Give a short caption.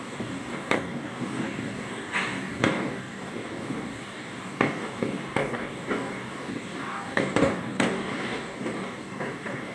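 New Year fireworks and firecrackers going off all around: steady crackling and popping.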